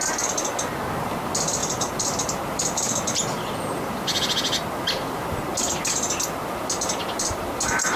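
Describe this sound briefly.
Wild birds calling: quick, high chirps repeating throughout.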